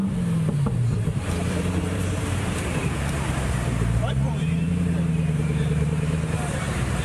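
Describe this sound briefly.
Hennessey Ford GT700's supercharged V8 moving at low speed.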